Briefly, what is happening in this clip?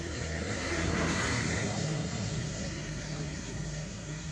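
A motor vehicle passing by.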